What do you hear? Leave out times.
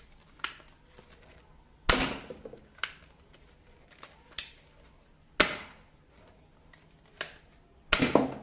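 Toy guns being handled: scattered sharp clicks and knocks.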